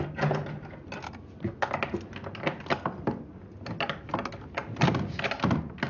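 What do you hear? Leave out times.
A bunch of keys jingling and a key clicking and scraping in a door lock as someone tries again and again to unlock it, irregular metallic clicks and rattles. The key will not open the lock, because the lock has been changed.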